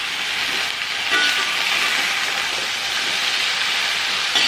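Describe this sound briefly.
Sliced onions sizzling in hot coconut oil in an aluminium kadai as more are tipped in and turned with a slotted metal spoon.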